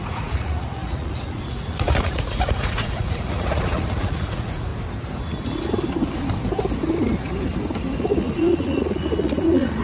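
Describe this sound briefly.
Domestic pigeons cooing.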